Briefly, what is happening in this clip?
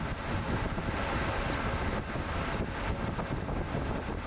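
Chevrolet Volt brushless electric radiator cooling fans running on a PWM signal, giving a steady rush of air.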